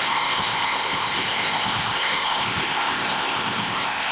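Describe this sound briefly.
Sawmill band saw cutting a bengkirai hardwood plank lengthwise.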